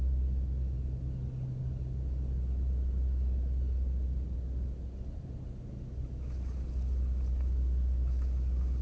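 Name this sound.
rumble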